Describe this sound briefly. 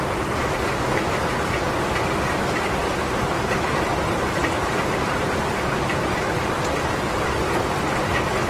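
Steady rain, an even hiss of falling drops with no pauses or distinct events.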